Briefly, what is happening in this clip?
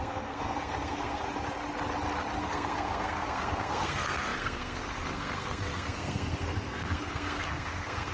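Motorcycle engine running steadily while riding at road speed, with wind rushing past the microphone.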